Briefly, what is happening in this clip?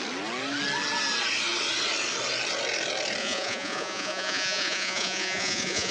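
A chainsaw prop's engine running and revving, its pitch rising and falling a few times over a dense, noisy background.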